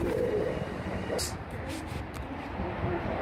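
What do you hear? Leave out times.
Long Island Rail Road M7 electric train moving away down the track, a low steady rumble.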